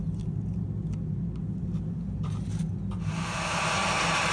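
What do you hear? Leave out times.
A faint steady low hum with scattered small clicks as vinyl stencil scraps are picked off the painted board with tweezers.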